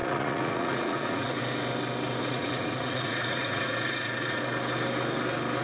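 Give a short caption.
Scroll saw starting up and running steadily, its reciprocating blade cutting curved half-circles into a strip of cherry hardwood.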